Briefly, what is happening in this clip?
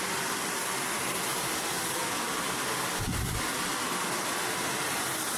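Hand-held hair dryer running steadily, blow-drying hair straight.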